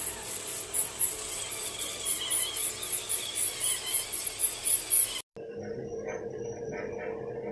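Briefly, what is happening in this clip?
Paging machine with a press feeding plastic bags one by one.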